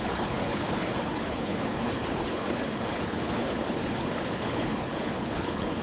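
Steady loud rushing noise of strong wind around the storm chaser's vehicle, with a deep low rumble and no breaks or distinct events.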